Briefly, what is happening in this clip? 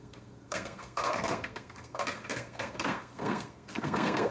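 Plastic food-storage containers knocking and clattering as they are set face down on a dishwasher's wire top rack.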